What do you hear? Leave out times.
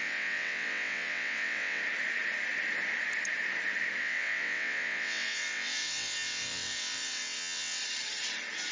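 Large water-cooled circular-saw stone-cutting machine cutting a block of volcanic stone, with a steady high-pitched grinding whine from the blade.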